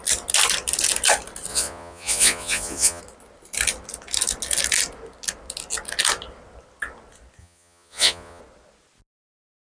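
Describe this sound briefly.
Close-miked chewing and mouth sounds of someone eating bánh ít lá gai, a sticky glutinous-rice cake, in irregular bursts with short pauses between bites.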